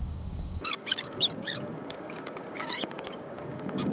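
Small birds chirping: irregular short high calls and clicks that begin abruptly about a second in.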